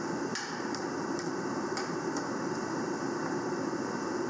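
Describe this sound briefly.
Rubber mallet striking on a John Deere 4010 engine block during an overhaul.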